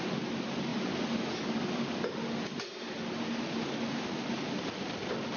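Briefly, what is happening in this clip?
A sheet-metal shrinking machine working the edge of a fender panel, making a steady mechanical noise with a low hum.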